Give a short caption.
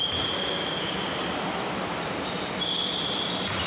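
Indoor basketball hall ambience.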